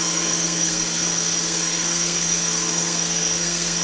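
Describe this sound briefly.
Internal grinding machine running steadily as its small pink wheel grinds the bore of a workpiece turning in the chuck. A constant high-pitched spindle whine over a steady low motor hum, with the hiss of coolant splashing on the work.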